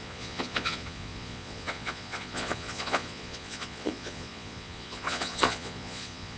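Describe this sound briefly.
Kindling and thin wood splits being set by hand on the firebrick floor of a kiln firebox: light clatters and rustles.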